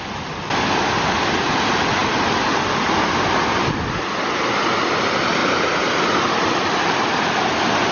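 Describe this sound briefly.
Rain-swollen jungle stream rushing over a rocky cascade.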